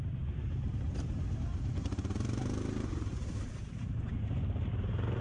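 ATV engine running steadily, with no clear revving.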